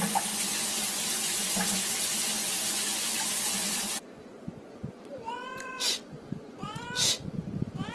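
A steady rushing hiss for about the first half, cut off suddenly. Then a cat meows three times, each call rising in pitch and ending in a short harsh burst, a little over a second apart.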